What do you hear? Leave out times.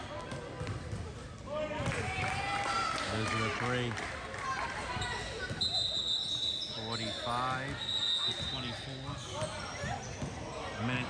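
Basketball being dribbled on a gym floor during a game, with voices of players and spectators around it.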